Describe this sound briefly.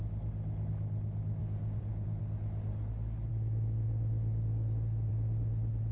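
Inland cargo barge's diesel engine running steadily, a low drone.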